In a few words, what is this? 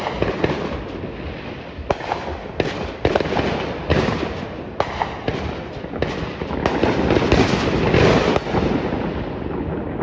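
fireworks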